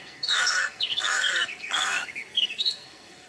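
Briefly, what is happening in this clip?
Rook calling.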